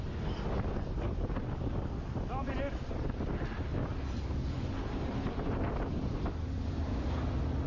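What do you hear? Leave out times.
Wind buffeting the microphone over rushing, breaking sea water beside a fishing boat in rough sea, with the boat's low rumble underneath. A low steady hum comes and goes at times.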